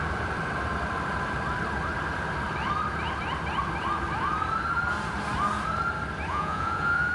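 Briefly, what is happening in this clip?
Several sirens sounding together: steady held tones that drift slowly lower.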